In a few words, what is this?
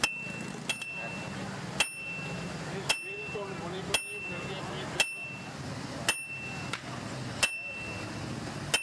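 hammer on anvil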